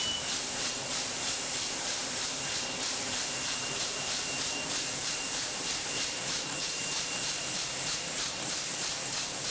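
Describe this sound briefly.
CT-9914 plastic bag wicketing machine running, its rotary stacking arms cycling with a fast, even rhythmic clatter over a steady hum and hiss.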